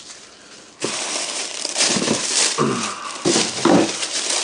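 Tissue paper wrapping crinkling and rustling as it is lifted and pulled out of a shoebox, starting about a second in, with a sharper crackle just before the end.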